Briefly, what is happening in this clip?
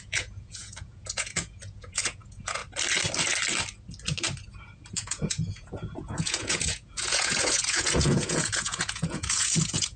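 Intermittent handling sounds: strips of double-sided tape being cut and peeled, and a new pouch battery being lifted, positioned and pressed into an opened tablet's frame.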